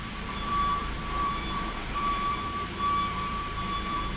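Machinery in the electric car starting up and running: a steady low hum with a high-pitched whine over it that wavers in and out.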